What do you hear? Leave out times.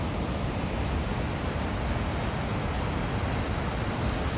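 Goðafoss waterfall's steady roar: a constant, even rushing of water.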